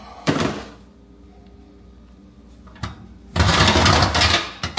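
Wire oven rack sliding along its metal rails and rattling, starting about three and a half seconds in. A single metal clank comes about half a second in.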